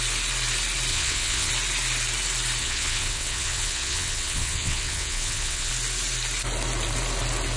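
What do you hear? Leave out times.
Pork strips and onions frying in a skillet: a steady sizzling hiss.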